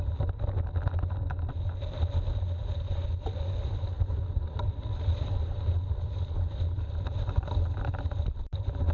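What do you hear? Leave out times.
Wind buffeting an action camera's microphone while riding a mountain bike, a steady low rumble with scattered clicks and rattles from the bike and tyres on rough ground.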